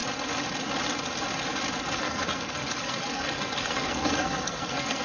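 Steady car cabin noise while driving through a thunderstorm's rain: engine and road noise mixed with rain on the windshield.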